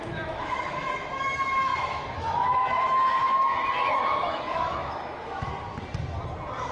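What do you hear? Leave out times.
Sound of an indoor volleyball match echoing in a gym: a ball bouncing and being hit on the hardwood court, with a few sharp knocks among the voices of players and spectators.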